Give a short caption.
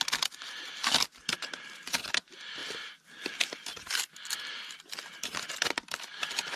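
Aluminium foil crinkling and rustling as a hot foil packet is held open and handled, with many short clicks from metal barbecue tongs.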